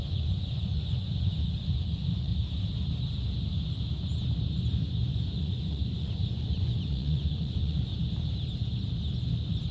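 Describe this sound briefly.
A large flock of day-old broiler chicks peeping all at once in a dense, steady high chorus, over a steady low rumble.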